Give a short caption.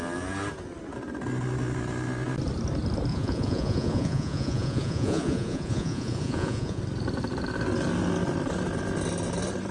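Yamaha DT trail motorcycle engines running on the move, rising in pitch as they rev and dropping back between gear changes.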